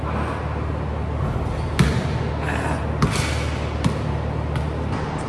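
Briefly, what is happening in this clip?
A basketball bouncing on a hardwood gym floor.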